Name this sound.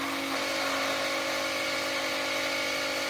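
immersion blender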